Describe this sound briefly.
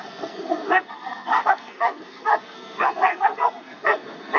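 Several dogs barking.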